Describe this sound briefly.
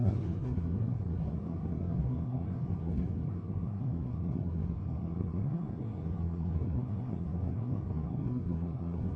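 Cummins ISL9 diesel engine of a 2009 NABI 416.15 transit bus running steadily, heard from inside the bus, with a few short clicks and rattles.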